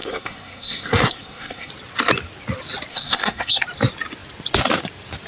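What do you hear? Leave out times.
Goat chewing up close.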